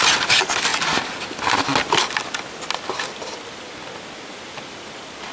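Rustling and scuffing handling noise as the camera is moved, with a sharp click about two seconds in; the rustling dies away to a faint steady hiss.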